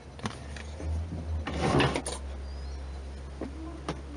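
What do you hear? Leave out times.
Scattered light clicks and taps of small metal screwdriver bits and parts being handled in a plastic precision screwdriver set.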